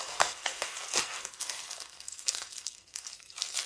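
Clear plastic packaging crinkling and crackling as it is handled, with a few sharper crackles, the loudest about half a second and a second in.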